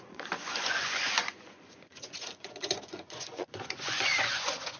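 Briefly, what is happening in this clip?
Light clicks, taps and rustling of small objects handled close to the microphone, coming in short irregular spells.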